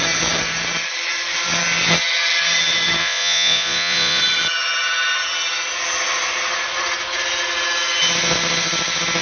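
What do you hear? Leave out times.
Angle grinder with a cut-off disc spinning up and trimming a sheet-steel floor-pan patch panel, a steady motor whine under loud hissing cutting noise.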